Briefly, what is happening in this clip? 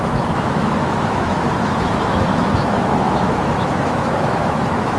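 Steady low outdoor background rumble, with faint, short, high chirps of distant small birds scattered through it.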